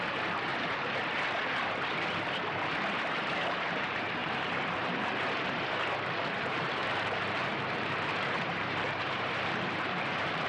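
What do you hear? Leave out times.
Steady rush of fast-flowing mountain river water, a loud even noise that does not let up.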